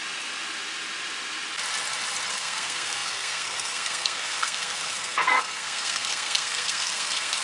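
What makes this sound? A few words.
frying pan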